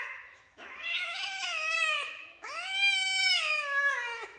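Kitten meowing: the end of one call just after the start, then two long, drawn-out meows and a shorter one near the end, each falling in pitch as it ends.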